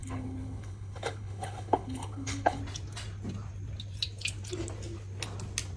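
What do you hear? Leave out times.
Chopsticks clicking and scraping against a bowl while eating.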